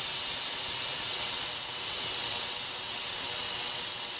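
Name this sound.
Tesla coil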